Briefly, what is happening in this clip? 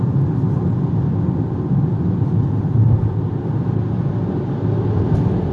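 Steady road and engine noise of a Haval Jolion crossover driving along, heard inside the cabin as a low, even rumble of tyres on asphalt.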